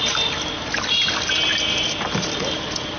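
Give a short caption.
Water trickling and splashing in the bottom of a wooden fishing boat around a wet cast net and fish, with a few light knocks.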